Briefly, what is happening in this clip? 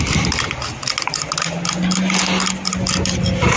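Small metal parts of a moped carburettor clicking and tapping as it is taken apart by hand: a screwdriver working out a brass jet and small jets set down on the table.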